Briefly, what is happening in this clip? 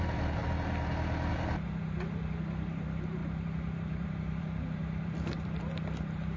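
Engine of a Teupen LEO 25 tracked aerial work platform running steadily.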